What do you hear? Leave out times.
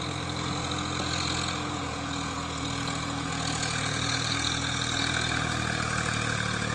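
Swaraj 855 FE tractor's three-cylinder diesel engine running steadily under load as it pulls an implement through a flooded paddy field.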